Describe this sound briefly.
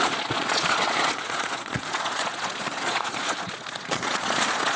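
A bundle of empty trading card pack wrappers being crushed and crumpled by hand.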